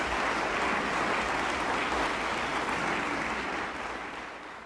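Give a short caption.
A moment of near quiet as the last low percussion notes die away.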